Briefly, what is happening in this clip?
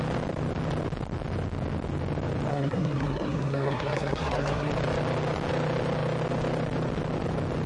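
Motorcycle engine running at a steady cruise under load, heard from the rider's own bike, with wind rushing over the microphone.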